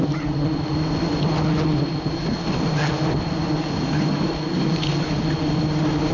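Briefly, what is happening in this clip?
A dense swarm of wild honeybees buzzing loudly and continuously, a deep hum that swells and fades.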